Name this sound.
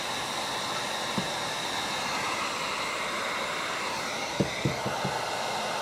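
heat gun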